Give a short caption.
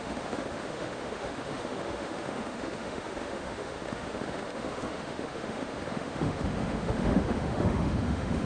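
Steady heavy rain.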